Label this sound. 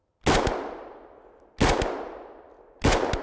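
rifle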